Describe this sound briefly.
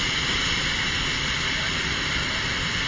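A hot air balloon's propane burner firing in one long blast.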